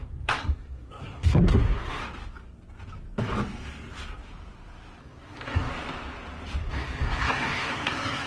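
A plastic bucket of hand-mixed concrete knocks down onto a wooden counter form with a heavy thump about a second in, with lighter knocks around it. From about five seconds in, thick wet concrete slides and scrapes out of the tipped bucket, a rough hiss that grows louder toward the end.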